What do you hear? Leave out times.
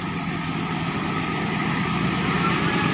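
WDS-6R diesel shunting locomotive approaching with a freight train: engine and rail noise growing steadily louder as it nears.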